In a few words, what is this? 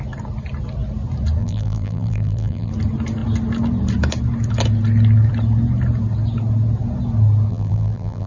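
cat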